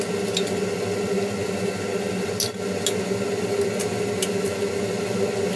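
Eggs being cracked into a small glass bowl: a few sharp clicks and taps of shell on glass, over a steady background hum.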